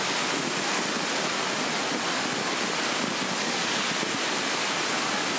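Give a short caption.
Kali Gandaki River in flood: a steady, full roar of fast, muddy floodwater rushing and churning in standing waves.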